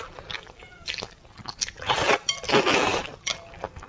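Close-miked eating of saucy noodles: wet chewing and mouth clicks, with a louder, longer slurp of noodles from about two seconds in to just past three.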